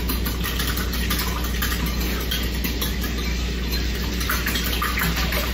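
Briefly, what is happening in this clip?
Egg, milk and spices being beaten in a ceramic bowl: quick, light clicks of the utensil against the bowl.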